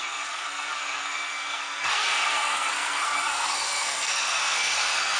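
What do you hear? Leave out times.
Camshaft polishing machine running: the cam turns between centres while a motorised belt polisher drives a narrow abrasive belt over the lobes and journals, giving a steady electric whir with a rushing hiss.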